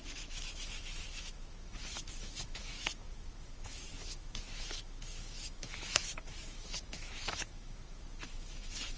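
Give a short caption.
A wall being painted: repeated rubbing strokes of paint being spread across the surface, some long and some short, with brief pauses between them.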